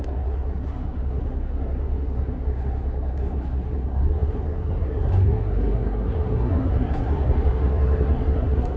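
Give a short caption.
Mercedes-Benz O405NH Midi bus with a Voith automatic gearbox under way.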